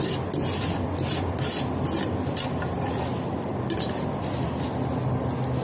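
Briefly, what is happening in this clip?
Salmon being handled in an enamel basin while marinade is rubbed in.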